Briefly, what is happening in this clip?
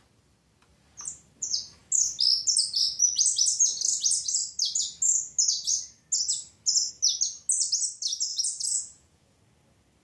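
Caged saffron finch singing.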